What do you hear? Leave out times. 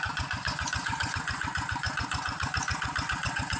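Single-cylinder diesel engine of a two-wheel walking tractor running steadily under load as it pulls its cage wheels through a flooded rice paddy, a fast, even chugging.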